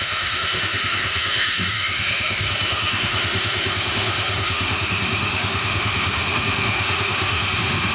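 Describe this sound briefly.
A loud, steady hiss.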